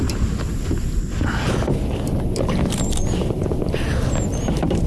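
Scattered clicks, taps and rustles of handling in a kayak over a steady low rumble, with a few faint, short bird chirps about three seconds in and again near the end.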